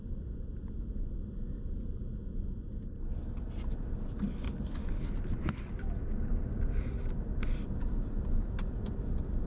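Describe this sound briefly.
Car being driven, heard from inside the cabin: a steady low engine and road rumble with frequent light rattles and clicks.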